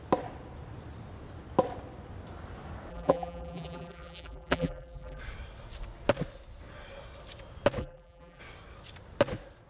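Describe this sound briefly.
An ash log being pounded for basket splints.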